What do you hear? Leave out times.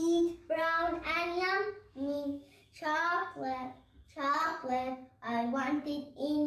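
A young girl singing a rhyme alone, without accompaniment, in short phrases with brief pauses between them.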